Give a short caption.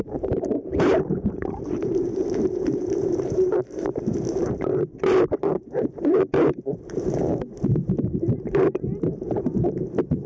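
Muffled underwater noise through a waterproof camera housing: a constant dull rumble of moving water with frequent sharp knocks and clicks.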